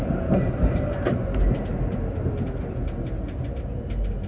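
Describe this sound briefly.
Tram running along street track.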